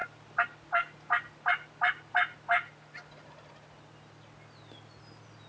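Wild turkey yelping: a run of about nine evenly spaced yelps at roughly three a second, starting soft, loudest in the middle and trailing off with a faint last note.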